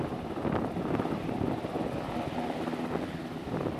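Navy H-60 Seahawk helicopter hovering, its rotors giving a steady running noise.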